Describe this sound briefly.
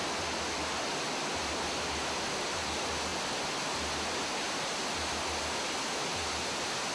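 Fast mountain stream rushing and splashing white over rocks and down a waterfall: a loud, steady rush of water, with a low rumble underneath that comes and goes.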